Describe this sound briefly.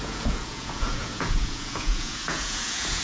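Ground beef sizzling as it browns in a stainless steel frying pan over a gas flame.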